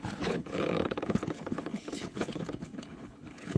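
A quick run of small clicks, rattles and scrapes as a hooked bass is unhooked with pliers, the metal tool working against the hook and lure in the fish's mouth.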